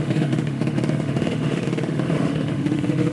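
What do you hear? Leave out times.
Tuned 130cc underbone drag-race motorcycle engine running loud and steady at a fast idle, its pitch rising and falling a little.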